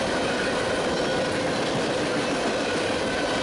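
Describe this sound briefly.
Long string of open-top freight hopper cars rolling steadily past, their steel wheels rumbling and rattling on the rails, with a steady ringing tone running through the noise.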